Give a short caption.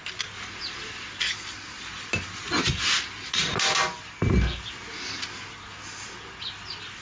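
Small metal parts of an old hinge clinking and knocking while being wiped in a cloth rag, with cloth rubbing between the clicks.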